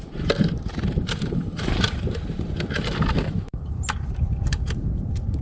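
Clicks and scrapes of a Eurasian tree sparrow pecking at seeds on the plywood floor of a bird feeder, over a steady low rumble. A flutter of wings comes right at the end as a great tit flies in.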